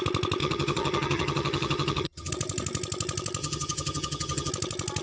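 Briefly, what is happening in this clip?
An engine running steadily with a fast, even beat.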